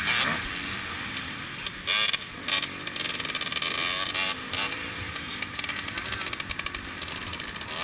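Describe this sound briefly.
Motocross bike engine heard from on board, its pitch rising and falling as the throttle is opened and closed, with a few sharp knocks.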